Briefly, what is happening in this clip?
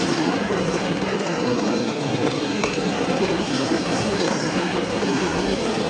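Steady rushing noise of wind buffeting the microphone.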